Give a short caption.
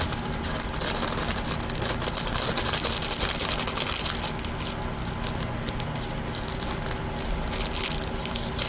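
Thin plastic bag crinkling and rustling as plaster casting powder is shaken out of it into a silicone bowl.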